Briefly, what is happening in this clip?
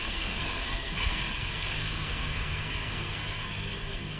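Telehandler engine running steadily below, a low hum, with wind on the microphone.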